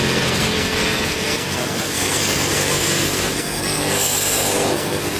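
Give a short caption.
Ducati V-twin motorcycle engine and wind rush at freeway speed, heard from the rider's seat.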